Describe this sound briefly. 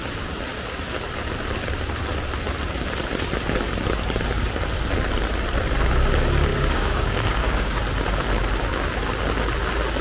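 Heavy rain pouring onto wet street pavement, a dense steady hiss.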